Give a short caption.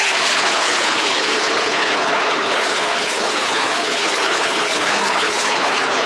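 A field of NASCAR stock cars racing, their V8 engines blending into one steady, loud drone.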